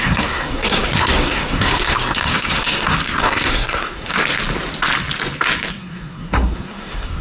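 Footsteps crunching over broken debris, grit and rubble on a floor: irregular crackling steps, easing off for a moment about five and a half seconds in.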